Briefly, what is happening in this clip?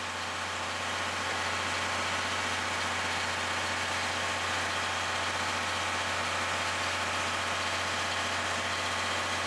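Steady idling hum of the diesel generator set under a 12-series passenger coach, which keeps running while the train stands and begins to pull away.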